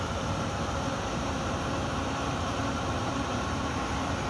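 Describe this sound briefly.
Wirtgen W 100 H cold milling machine at work, its diesel engine running steadily under load as the cutting drum mills the asphalt road surface.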